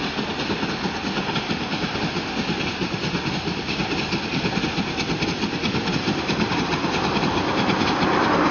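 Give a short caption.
Steam locomotive hauling a passenger train past.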